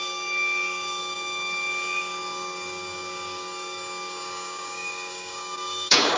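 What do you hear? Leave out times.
AmeriDeck SuperDeck 3 hydraulic loading system's pump motor running with a steady whine while the deck is powered down to the ground.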